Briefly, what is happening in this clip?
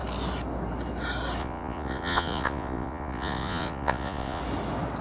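Fish fillet being cut into bait strips on a small cutting board: short scraping strokes of the blade and about six sharp clicks of the tool against the board, over a steady low rumble of sea and wind.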